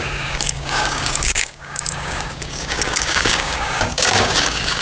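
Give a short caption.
Rustling and handling of a nylon tent carry bag.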